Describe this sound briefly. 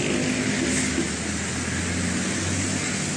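Motor vehicle engine running steadily.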